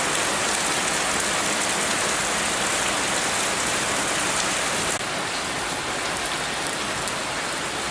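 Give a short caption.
Heavy rain falling steadily.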